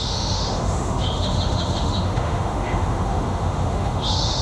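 A songbird singing. A short buzzy phrase comes at the start, a quick run of six or so falling notes about a second in, and another buzzy phrase near the end, all over a steady low rumble.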